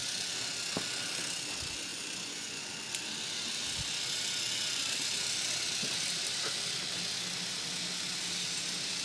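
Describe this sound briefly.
K'nex roller coaster cars rolling along the plastic track: a steady rattling hiss that starts suddenly, with a few sharp clicks along the way.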